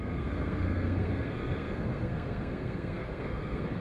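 Motorcycle running at road speed, with wind rushing over the microphone. A low engine hum stands out for about the first second and a half, then blends into the wind and road noise.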